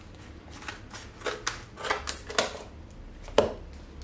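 Scissors snipping through cured expanding foam: a run of crisp, crunchy cuts in quick succession, then a single sharper click near the end.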